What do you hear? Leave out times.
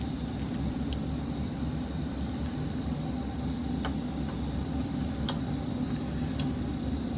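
Steady low rumble of background noise with a faint high whine, broken by a few faint clicks.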